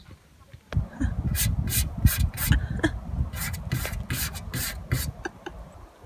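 A hand rubbing across a dusty metal licence plate on a car, in quick scraping strokes about three a second. The strokes start about a second in and stop shortly before the end.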